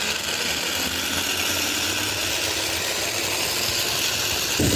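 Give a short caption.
Zip line trolley running along a steel cable: a steady whirring rush with a faint hum that rises in pitch and later falls away.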